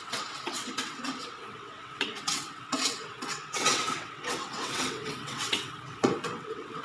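Perforated metal spoon scraping and clinking against a stainless steel pan while steamed glutinous rice is stirred into thick palm-sugar syrup, in irregular strokes.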